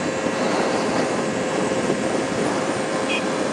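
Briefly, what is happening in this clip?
Steady road and engine noise of a car driving along a paved road, with a constant hum underneath.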